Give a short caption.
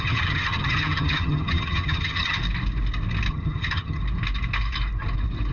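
Mitsubishi Colt rally car at full stage pace, its engine working hard under steady tyre and road noise, heard loud from inside the stripped, roll-caged cabin.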